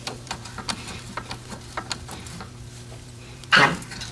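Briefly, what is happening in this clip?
Hand-pumped porta-power hydraulic ram and the chain tied to it, working to pull a bowed truck frame crossmember back square.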